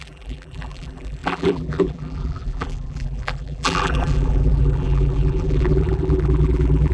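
Outboard motor with its cowling off, running on flush muffs, started with the ignition key: a few light knocks, then a short loud burst as it cranks and catches about three and a half seconds in, settling straight into a steady idle.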